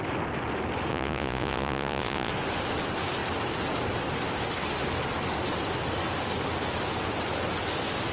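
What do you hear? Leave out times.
Steady wind rushing over the microphone of a motorcycle on the move, over the low hum of the bike's engine at a steady cruising speed.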